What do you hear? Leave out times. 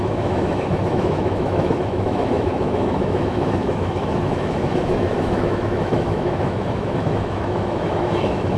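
Passenger train running at speed, wheels rolling on the rails with scattered sharp clicks.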